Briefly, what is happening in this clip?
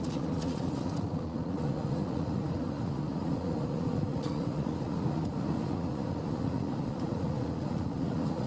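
Airbus A321 cabin noise on final approach, heard from a window seat: the engines and the rush of air over the extended flaps make a loud, steady roar with a steady droning tone running through it.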